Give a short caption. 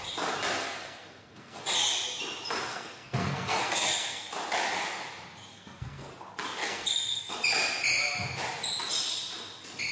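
Squash rally.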